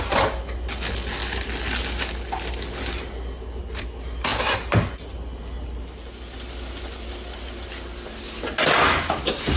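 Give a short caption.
French toast sizzling in a hot pan, broken by several sharp clacks of metal tongs against the pan and bowl.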